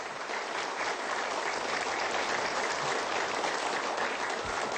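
Studio audience applauding, building up in the first second and then holding steady.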